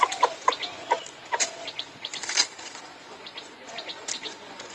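Rooster giving short soft clucks while pecking and scratching in dry leaf litter, with small crackles of the leaves. The clucks and crackles come thickly in the first couple of seconds, then thin out.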